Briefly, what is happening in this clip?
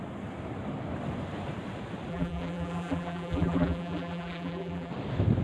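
Wind buffeting the microphone over the steady rush of choppy sea.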